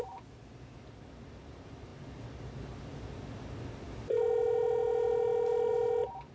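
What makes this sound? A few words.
telephone ring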